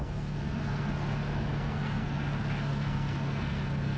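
A vehicle engine running steadily with a constant low hum, under heavy rushing wind and road noise as it drives along.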